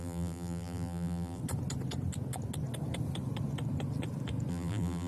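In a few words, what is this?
fishing line handling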